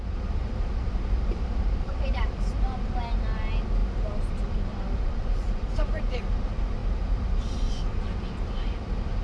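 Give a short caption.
Loud, steady low rumble of a car in motion as heard inside the cabin, with faint muffled voices.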